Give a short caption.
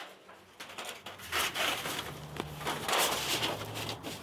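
Handling noises from pitching a tent.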